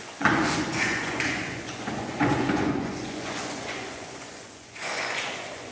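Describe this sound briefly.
Paint rollers on extension poles rolling wet paint up and down a wall, a sticky rolling swish.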